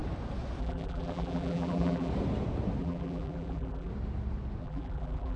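Steady wind rumbling on the microphone over the wash of open water, with a faint low hum joining about halfway through.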